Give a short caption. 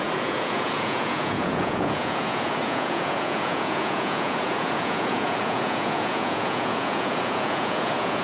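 Rows of cotton carding machines running together in a mill carding room: a loud, steady machine roar.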